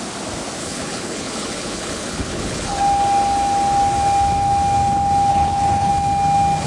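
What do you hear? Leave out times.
Station ambience with a standing electric train's steady hum.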